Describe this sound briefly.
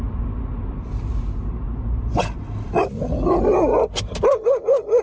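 Carolina dog barking in quick runs of several short barks with brief gaps, inside a car.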